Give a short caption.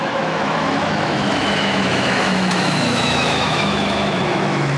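V8 stock cars running laps on an oval track.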